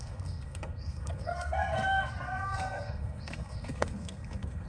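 A rooster crowing once in the background, one drawn-out call starting about one and a half seconds in and lasting about a second and a half, with a few faint clicks from raw chicken pieces being handled.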